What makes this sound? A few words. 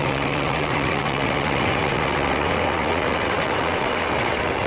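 motorcycle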